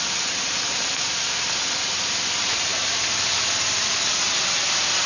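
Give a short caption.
Backyard snow gun spraying.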